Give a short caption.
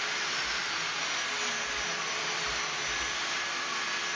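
Two Modern M-608 jobsite table saw motors heard together with a high whine. One kicks on abruptly at full speed.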